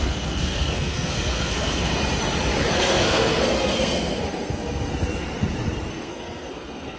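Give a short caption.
Makies freight train of green gravel hopper wagons rolling past on the station tracks.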